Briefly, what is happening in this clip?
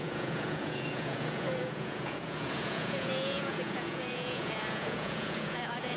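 Steady din of city street traffic, motor vehicles running, with people talking in the background.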